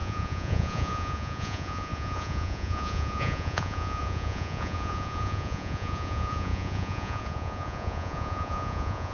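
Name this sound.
reversing alarm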